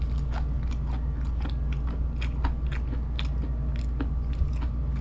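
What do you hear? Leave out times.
Close-miked mouth sounds of a person chewing fried chicken with cheese sauce and rice, with many scattered short crunches and wet clicks. A steady low hum runs underneath.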